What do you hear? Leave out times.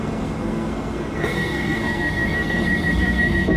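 Docklands Light Railway train standing at a platform with its steady hum of train equipment.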